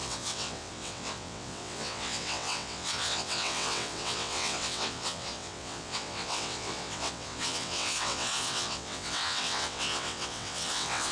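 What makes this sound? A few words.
artificial leaves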